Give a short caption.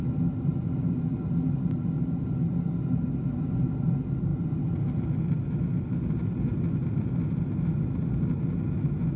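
Steady drone of an airliner cabin in flight: engine and airflow noise, mostly low, with faint steady tones above it.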